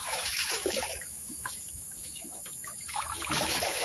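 Floodwater sloshing and trickling around a small boat, with a few light knocks about a second in and a louder spell of splashing near the end.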